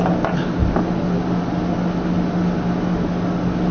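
A steady hum and hiss of running room equipment, with a couple of faint small clicks in the first second.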